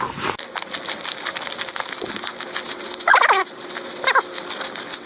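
Footsteps crunching through dry fallen leaves and twigs, with two short, loud wavering calls about a second apart midway through.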